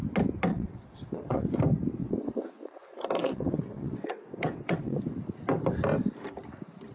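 Small hammer tapping at a pin in a Harken mainsheet traveller car's toggle fitting: a quick run of taps at first, then short groups of taps with pauses between, stopping shortly before the end.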